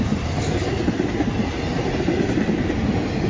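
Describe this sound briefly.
Empty intermodal cars of a long freight train rolling past: a loud, steady wheel-on-rail rumble that pulses as each set of wheels goes by, with a clickety-clack over the rail joints.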